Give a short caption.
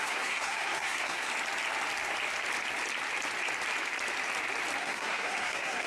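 Theatre audience applauding, dense steady clapping that goes on without a break.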